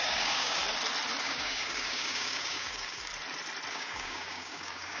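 Dry elbow macaroni poured from its box into a pot of hot chicken broth: a steady rushing that starts suddenly and slowly eases off.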